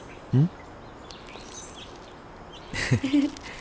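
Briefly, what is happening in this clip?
Birds chirping in the background, with two short wordless exclamations.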